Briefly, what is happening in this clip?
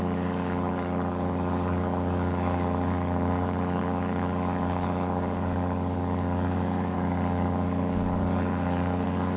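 Heavy construction machine's diesel engine running steadily at a constant pitch.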